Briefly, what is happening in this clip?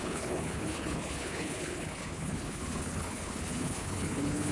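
Steady low engine rumble at idle, with an even hiss over it and no revving.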